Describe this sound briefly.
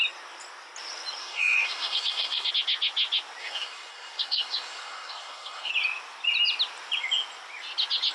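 A songbird singing in short phrases of rapid repeated notes and trills, with brief pauses between the phrases.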